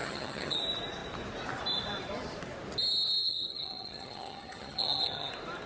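Referee's whistle blown in four short, high, shrill blasts; the third, about three seconds in, is the longest and loudest at nearly a second.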